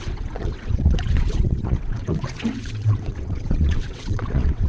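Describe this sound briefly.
Wind buffeting the microphone over water splashing and rushing along an outrigger canoe's hull as it is paddled, with a deep, uneven rumble and irregular splashes from the paddle strokes.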